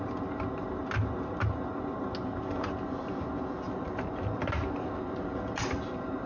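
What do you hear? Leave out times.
Small plastic wire connectors being pushed back onto a Technics RS-BX707 cassette deck's circuit board: about a dozen sharp, irregular clicks and light knocks over a faint steady hum.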